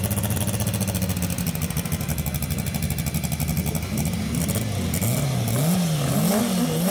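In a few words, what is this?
race car engine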